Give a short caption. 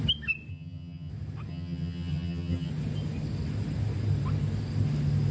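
A steady low rumble with a few short bird chirps over it.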